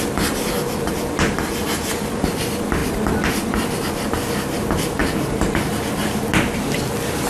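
Chalk writing on a chalkboard: a faint scatter of short taps and clicks as letters are written, ending near the end.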